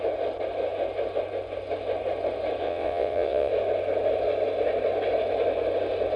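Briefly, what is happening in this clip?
8mm film projector running: a steady, fast mechanical clatter over a low steady hum.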